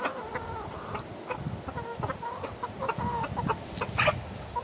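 Hens clucking softly, a run of short repeated clucks, with a few sharp ticks mixed in. The loudest tick comes a little after four seconds in.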